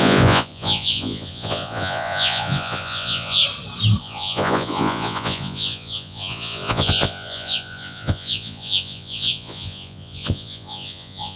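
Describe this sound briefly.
Farmyard birds: small songbirds chirping continuously.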